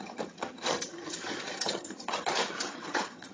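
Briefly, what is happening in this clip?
A knife slicing and sawing through packing tape and corrugated cardboard, with hands pulling the tape apart: irregular crackling, scraping and clicking, broken by several louder rips.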